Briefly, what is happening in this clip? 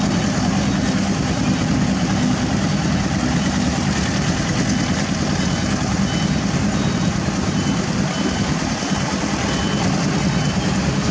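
Heavy diesel engines running steadily at a construction site.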